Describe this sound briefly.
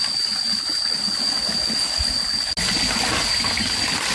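Outdoor ambience with a steady high-pitched drone.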